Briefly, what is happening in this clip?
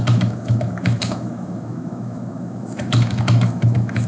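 Computer keyboard typing in three short runs of keystrokes, a password being entered at each of three login prompts.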